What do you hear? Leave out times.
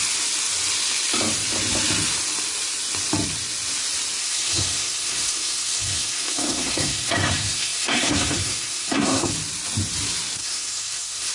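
Chopped cabbage and red pepper sizzling in a hot ridged grill pan.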